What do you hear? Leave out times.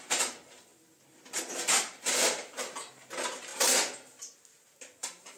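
Dishes and metal pans clattering as they are handled in a wire dish rack: a string of irregular knocks and clinks.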